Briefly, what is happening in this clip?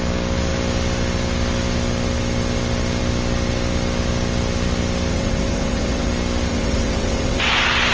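Steady electrical hum with several fixed low tones over tape hiss, from a silent stretch of an old VHS recording.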